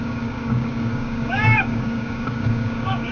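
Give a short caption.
Rally car engine idling, heard from inside the cabin while the car stands still.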